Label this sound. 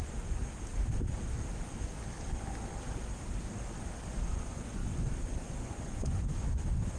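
wind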